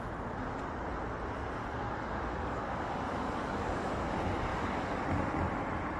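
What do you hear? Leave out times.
Street traffic noise.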